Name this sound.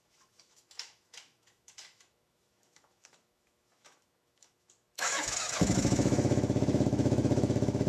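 motorcycle engine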